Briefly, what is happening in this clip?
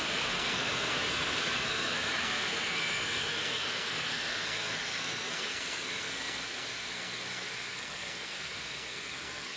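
Jet airliner engines at takeoff: a steady loud rush with high whines rising slowly in pitch.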